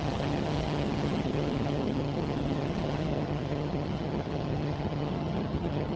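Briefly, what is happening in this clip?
Steady rush of airflow buffeting a wing-mounted camera on a Schweizer 2-33 glider in flight, with no engine sound.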